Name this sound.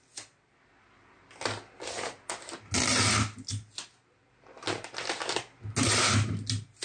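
tape dispenser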